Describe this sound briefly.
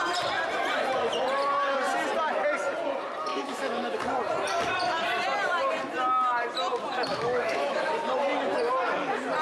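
Spectators talking and calling out over one another in a gym, with a basketball bouncing on the hardwood floor.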